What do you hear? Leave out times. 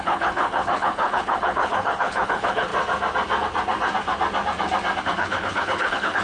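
LMS Class 8F steam locomotive sound from a model railway DCC sound decoder, played through the model's small speaker.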